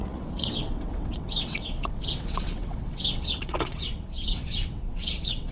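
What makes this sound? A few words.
birds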